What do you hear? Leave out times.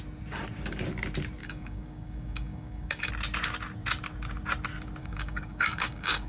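Scattered small clicks and plastic rattles from hands handling a Sony WMT-DT1 DAT Walkman and a DAT cassette in its clear plastic case: the case opening, the tape going in, and the player's cassette door closing.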